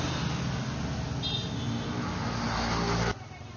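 Firman FPG 1500L's small four-stroke petrol generator engine running, a steady hum with a loud rushing noise over it. The rushing noise builds slightly and then drops away abruptly about three seconds in, leaving the engine's quieter hum.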